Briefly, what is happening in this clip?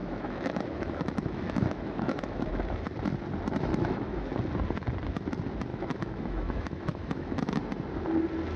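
Fireworks display: aerial shells bursting in a dense, continuous run of crackles and bangs.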